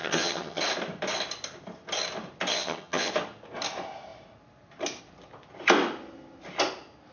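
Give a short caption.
Hand ratchet wrench tightening the hanger-bracket bolts on a motorcycle exhaust.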